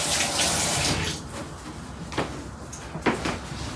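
Water running from a tap, shut off about a second in, followed by three or four light knocks and clicks.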